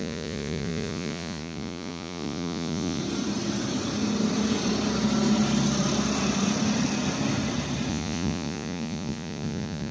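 A motor vehicle engine running nearby, a steady low rumble that swells to its loudest about halfway through and then eases off, as if the vehicle is passing.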